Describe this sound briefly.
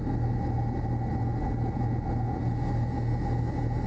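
McDonnell Douglas MD-83's rear-mounted Pratt & Whitney JT8D turbofans heard inside the cabin at low power as the airliner taxis: a steady deep drone with a constant mid whine and a thin high whistle over it.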